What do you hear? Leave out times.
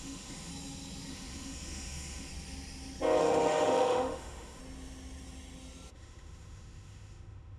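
A train going by, its rumble slowly growing louder.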